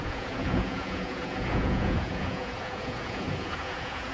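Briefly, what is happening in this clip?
Wind buffeting the microphone of a moving vehicle, over the steady rumble of its engine and tyres on the road, with a faint steady whine.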